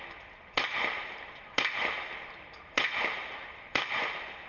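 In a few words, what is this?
gunshot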